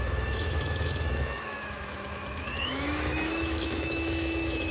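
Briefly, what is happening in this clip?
Electric hand mixer running, its motor whining steadily as the beaters cream butter and sugar until fluffy.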